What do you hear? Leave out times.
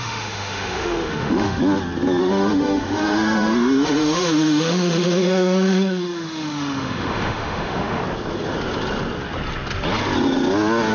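Two-stroke Honda CR motocross bike engine revving hard under a rider, its pitch climbing and falling repeatedly as the throttle is worked.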